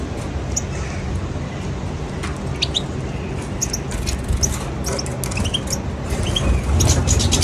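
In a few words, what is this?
finch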